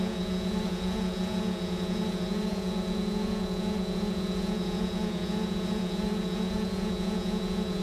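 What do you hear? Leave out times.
3DR Solo quadcopter's four electric motors and propellers humming steadily in flight, heard from on board the drone: a constant low drone with a thin high whine above it.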